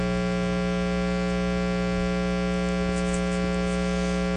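Steady electrical mains hum with many evenly spaced overtones, unchanging throughout, with a few faint ticks about three seconds in.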